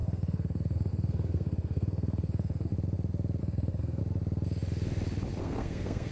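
Dirt bike engine idling steadily with an even, rapid pulse. About four and a half seconds in, a rushing hiss joins and builds: the quadcopter's rotors spinning up and blowing air across the microphone.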